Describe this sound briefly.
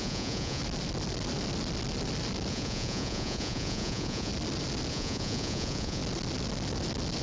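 Steady, loud wind rush on the microphone over a 2005 BMW F650CS motorcycle's single-cylinder engine running at a constant highway cruising speed.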